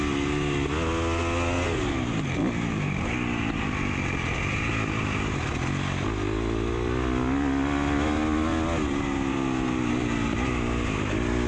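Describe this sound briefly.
Husqvarna FC250 four-stroke single-cylinder motocross engine being ridden hard, its pitch rising and falling again and again as the throttle is opened and shut through the track's sections.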